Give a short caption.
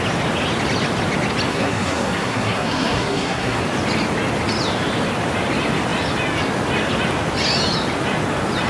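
Natural outdoor ambience: a steady, even hiss with small birds calling throughout, in quick series of high chirps and short, sharp downward-sweeping calls.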